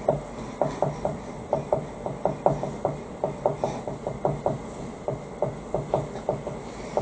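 Marker pen writing on a whiteboard: a run of short taps and scratches of the tip, about three a second, as Japanese characters are written stroke by stroke.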